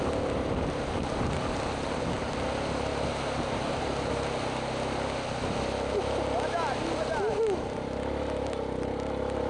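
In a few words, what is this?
motorcycle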